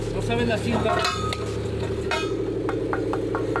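Light metallic clinks and taps from a four-inch steel pipe and its elbow being handled and fitted on a pipe stand, with a run of quick taps past the middle. A steady engine hum runs underneath.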